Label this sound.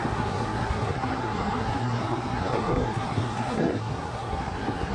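trawler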